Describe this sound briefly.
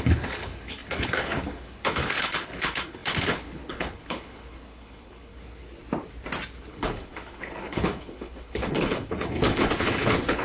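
Irregular footsteps and small knocks on old wooden floorboards.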